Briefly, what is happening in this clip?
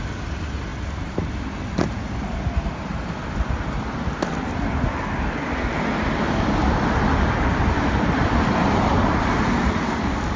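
A car passing on the road.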